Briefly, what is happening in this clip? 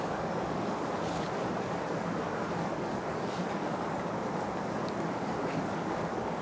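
Loud, steady rushing noise like static, with no speech in it, starting abruptly and holding at an even level throughout. A few faint light clicks sound above it.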